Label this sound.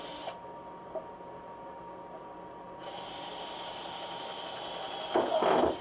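electric drill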